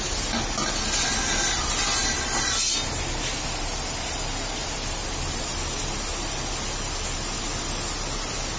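A steel plate lid clinks twice and scrapes as it is lifted off a steaming pot, with a short rush of hiss ending sharply about two and a half seconds in. A steady hiss from the steaming pot on the gas flame runs beneath.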